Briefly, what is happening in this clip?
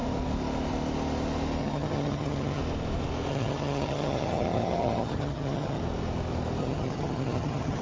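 KTM 1290 Super Adventure S's V-twin engine heard from the rider's seat under way, its pitch climbing several times as the throttle opens and dropping back between, with a few brief breaks when the throttle is rolled off.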